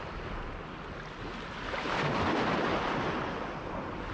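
Ocean surf breaking and washing up the beach, one wave swelling up about one and a half seconds in and then fading.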